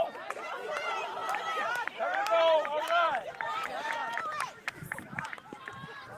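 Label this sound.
children shouting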